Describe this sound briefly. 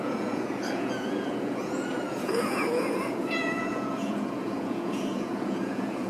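Young Ragdoll kittens mewing over and over, many short high-pitched calls that rise and fall.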